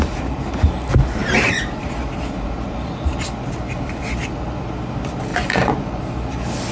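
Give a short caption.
A cloth-covered cardboard box and the Bible's paper wrapping being handled: the box and book are set down on the desk with several sharp knocks, and the paper rustles and crinkles as it is unwrapped.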